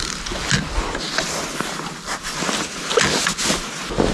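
Handling noise at the water's edge: two sharp clicks, about a second in and again about three seconds in, each followed by a lighter click, over faint rustling.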